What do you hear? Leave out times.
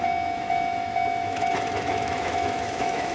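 A railway level-crossing bell dinging in an even rhythm.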